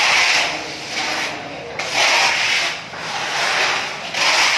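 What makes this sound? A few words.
sandpaper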